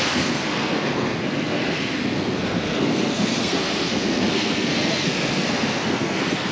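Wind blowing across the microphone over waves breaking on a steep shingle beach, a steady loud noise.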